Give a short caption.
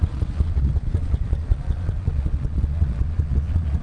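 An engine running steadily with a low rumble, pulsing quickly.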